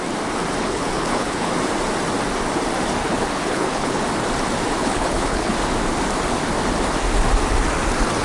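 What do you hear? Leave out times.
Fast mountain river rushing over rocks and riffles.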